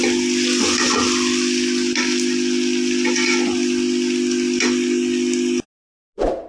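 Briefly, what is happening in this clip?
Cut okra and chicken frying in oil in an aluminium pot, sizzling steadily while a steel ladle stirs and scrapes through them, over a steady low hum.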